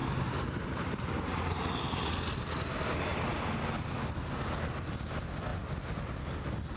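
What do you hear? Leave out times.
Cat 345CL excavator's diesel engine running steadily at a work site, with road traffic going by.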